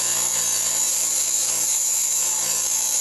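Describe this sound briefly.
Bench grinder running steadily.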